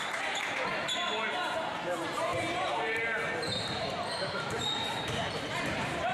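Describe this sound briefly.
Basketball game sound in a gym: spectators talking and calling out, the ball being dribbled, and short high sneaker squeaks on the hardwood court at several points.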